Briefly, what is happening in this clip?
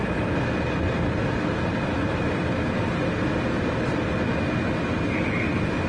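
AirTrain JFK people-mover car running along its elevated guideway, heard from inside the car: a steady rolling rumble with a constant high whine over it.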